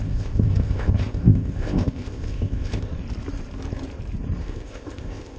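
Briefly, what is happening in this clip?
Niner RIP 9 mountain bike ridden fast down rocky singletrack: a continuous rumble of tyres on dirt, broken by irregular knocks and rattles as the wheels hit rocks and roots.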